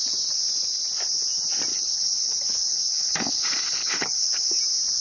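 A steady, high-pitched chorus of insects chirring without a break, louder from about a third of half a second in. A few soft rustles or knocks sound over it around three to three and a half seconds in.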